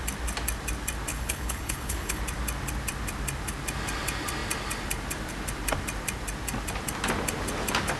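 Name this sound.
clock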